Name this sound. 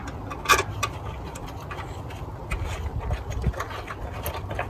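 ratchet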